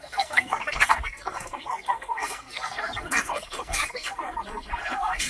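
A large flock of free-range Indonesian village chickens (ayam kampung) clucking all at once in a dense, overlapping chatter of short calls with scattered sharp clicks, excited while crowding in to be hand-fed.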